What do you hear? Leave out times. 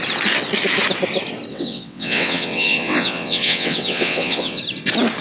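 Chickens calling, many short high peeps and clucks repeating, over a steady high-pitched hum.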